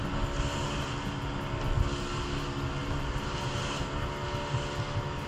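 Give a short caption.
Small motorboat's engine running steadily at cruising speed, a constant drone with a low rumble, with repeated splashes of water against the hull as the boat crosses choppy sea.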